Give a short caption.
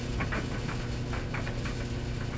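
Commercial laundromat tumble dryer running with a steady low motor hum and scattered light clicks.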